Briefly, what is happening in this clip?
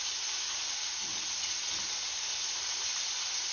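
Hot oil sizzling steadily in a deep frying pan as festivals (fried cornmeal dumplings) fry.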